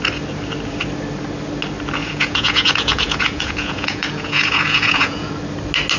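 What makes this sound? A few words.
scraping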